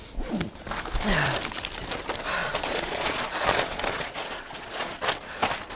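A folded paper map crinkling and rustling as it is pulled out and opened up, in a run of irregular crackles. A loud sharp knock comes right at the start.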